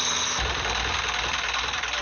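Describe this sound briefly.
Boat engine running steadily under way, with a loud hiss of water spray and wind.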